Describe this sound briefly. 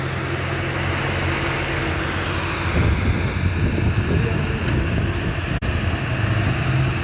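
Compact cab tractor's diesel engine running at work as it pushes snow with its front loader, the engine note shifting with the load.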